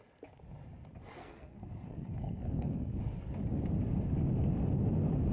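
Wind buffeting the camera microphone and mountain-bike tyres rumbling over a dirt trail during a ride, quiet at first and then growing steadily louder from about half a second in, with a light click just before the rise.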